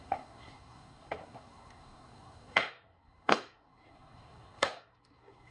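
Wooden block knocking against the cast transmission housing of a BCS 725 two-wheel tractor to persuade its stuck rear cover loose: a few light taps, then three hard knocks spread over about two seconds starting nearly three seconds in, and one last light tap near the end.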